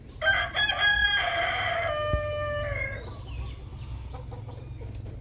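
A rooster crows once, starting about half a second in and lasting about two and a half seconds, with a few choppy notes and then a long held note that falls away at the end.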